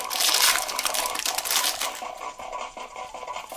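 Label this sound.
foil wrapper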